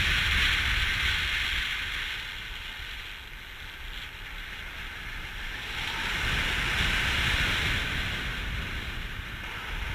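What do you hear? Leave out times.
Wind rushing over the microphone of a camera worn by a paraglider pilot in flight.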